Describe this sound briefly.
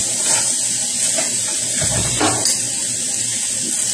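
Sausage and cabbage sizzling steadily in a skillet.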